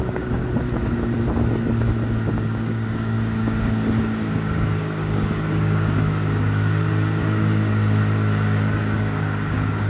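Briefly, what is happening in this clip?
Outboard motor on a small aluminium boat running steadily at cruising speed.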